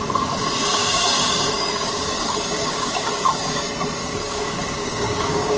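Underwater sound of open-circuit scuba breathing: a faint steady hiss and bubbling of the regulator and its exhaust, with a louder breath hissing from about a half to one and a half seconds in.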